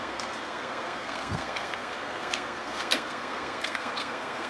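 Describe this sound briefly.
Someone eating noodles with chopsticks.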